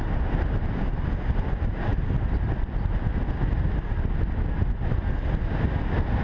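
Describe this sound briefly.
Steady wind rush on a helmet-mounted camera's microphone while riding a road bike.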